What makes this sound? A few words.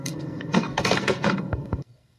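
spray bottle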